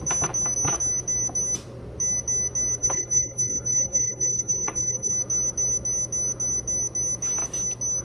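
Drew Barrymore Beautiful 14-cup touchscreen coffee maker's control panel beeping in a rapid, steady string of short high beeps while the clock-set plus button is held and the time scrolls forward. The beeping breaks off for a moment about two seconds in, then resumes and stops near the end.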